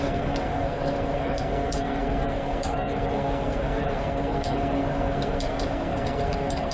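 Irregular small metallic ticks and clicks of a hex wrench being worked on cap-head screws at a lathe's cross slide, about one every second, over a steady hum.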